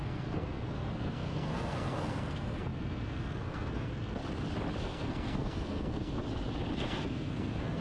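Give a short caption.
Steady wind noise buffeting the microphone on a moving motorcycle, mixed with engine and road noise.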